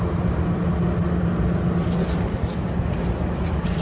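Short, faint high-pitched chirps repeating about twice a second over a steady low hum, with a couple of brief rustles.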